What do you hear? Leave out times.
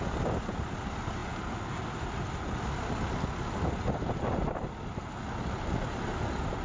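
Standard TSC-513 4x4 combine harvester running steadily while it drives through heavy mud in a rice paddy, its engine and machinery making an even, continuous noise.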